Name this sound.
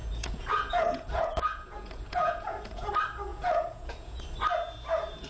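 dog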